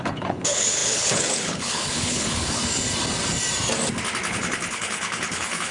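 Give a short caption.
Power drill drilling into the bottom of a copper steeple finial.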